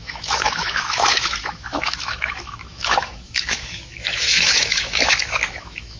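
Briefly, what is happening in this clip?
Splashing and sloshing in ankle-deep muddy water as a carp thrashes and hands grab at it.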